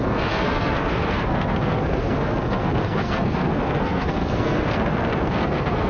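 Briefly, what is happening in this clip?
Wind rushing over the microphone of a motorcycle cruising at about 75 km/h on a wet road, steady throughout, with the Kawasaki Z H2's supercharged engine running underneath.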